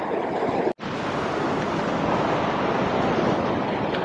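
Ocean surf washing and breaking over a rock ledge, with wind buffeting the microphone. The sound drops out for an instant about a second in.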